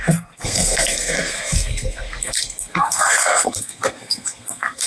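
Close-miked wet eating sounds of rice and spicy shrimp salad eaten by hand: a dense, wet squelching hiss for about three seconds as the handful goes into the mouth, then a few sharp, moist mouth clicks of chewing.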